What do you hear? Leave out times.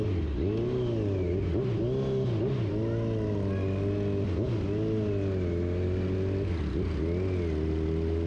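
Motor vehicle engine under way: its revs rise and fall several times.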